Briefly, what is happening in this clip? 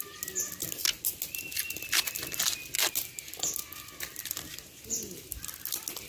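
A banana blossom being peeled and torn apart by hand: a run of irregular crisp snaps and tearing sounds as the bracts and pale heart are pulled into strips.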